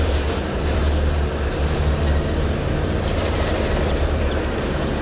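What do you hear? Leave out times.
Loaded freight cars (refrigerated boxcars and tank cars) of a heavy Norfolk Southern freight train rolling past.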